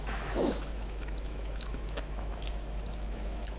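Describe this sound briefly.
Close-up eating sounds of wide flat mianpi noodles in spicy sauce: wet chewing and slurping with many short mouth smacks and clicks, and a few louder sucking bursts spread through.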